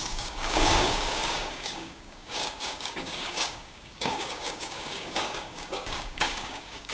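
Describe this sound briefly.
Rigid foam insulation boards being handled and fitted on a floor: foam rubbing and scraping.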